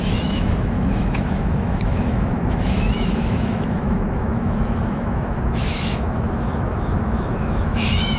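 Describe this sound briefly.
A steady, high-pitched insect chorus.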